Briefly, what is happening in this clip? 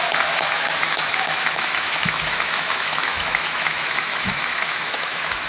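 Audience applauding.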